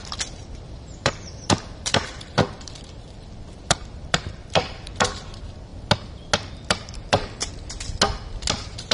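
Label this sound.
axe chopping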